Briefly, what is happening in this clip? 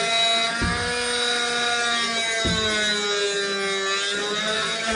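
Small corded power tool running while cutting into a panel; its motor whine sags and recovers in pitch as it bites.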